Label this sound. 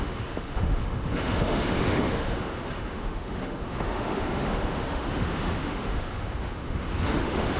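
waves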